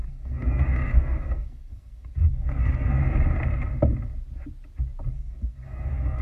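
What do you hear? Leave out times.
Red Hobie kayak's plastic hull pushed off a rocky shore into the water, with a heavy low rumble on the camera microphone that drops away in patches.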